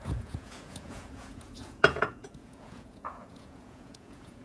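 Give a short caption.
Mugs clinking as they are set in place.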